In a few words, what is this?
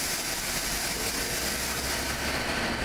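machining center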